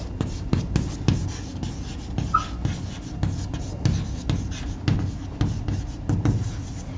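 Chalk writing on a blackboard: a run of irregular light taps and scratches as a word is written, with a brief squeak about two and a half seconds in, stopping about a second before the end.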